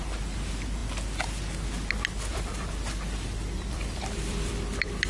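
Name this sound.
clicker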